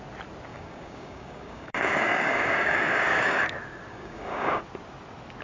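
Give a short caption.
Two long draws on a Kennedy-clone rebuildable dripping atomizer with a 0.8 kanthal coil.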